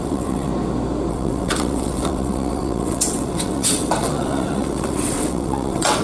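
Light handling clicks and rustles of a clear plastic clamshell herb pack, a handful of scattered clicks over a steady low hum, the loudest near the end.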